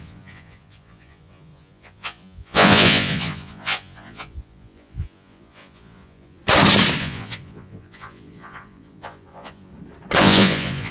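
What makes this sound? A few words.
rifle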